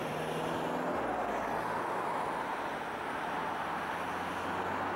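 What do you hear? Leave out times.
Hawker Hurricane's Rolls-Royce Merlin V12 piston engine running as the fighter flies a display pass overhead.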